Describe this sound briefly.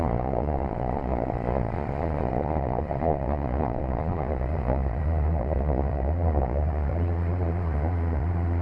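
Triumph Bonneville T100's parallel-twin engine running under way, its note rising and falling in pitch with the throttle, with wind noise buffeting the camera microphone.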